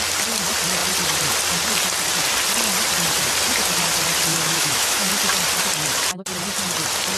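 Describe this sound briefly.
Steady rain falling on a surface.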